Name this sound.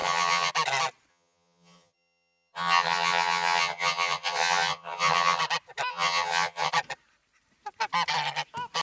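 goose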